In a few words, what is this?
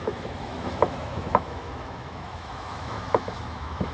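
metal parts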